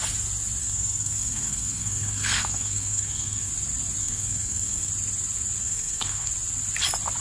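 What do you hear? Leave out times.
Steady, high-pitched drone of insects.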